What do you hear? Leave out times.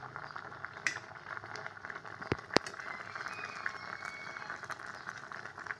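Coconut milk with fish and petchay simmering in a stainless steel pot on low heat, a steady fine bubbling and crackling, while a utensil stirs through the pot.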